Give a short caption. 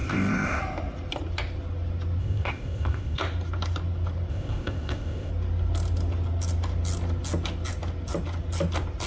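Hand ratchet clicking in short irregular runs as bolts are run down one after another in a tightening sequence, over a steady low hum.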